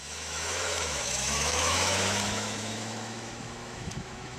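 Large touring motorcycle pulling away and accelerating, its engine note rising for about two seconds and then fading as it rides off.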